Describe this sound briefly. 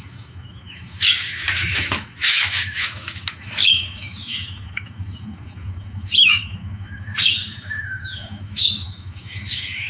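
Small birds chirping all around in short, repeated falling calls, over a steady high-pitched insect drone.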